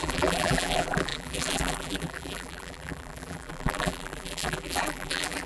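Handling noise picked up by a camera on the nose of a Radian RC glider: irregular rustling and crinkling with sharp knocks, loudest about one and a half seconds in, as the plane is moved about on the ground with its motor stopped.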